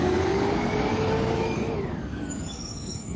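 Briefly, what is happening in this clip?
Peterbilt 320 garbage truck with an automated side-loading arm working through a curbside pickup. The engine revs up and down to drive the hydraulics.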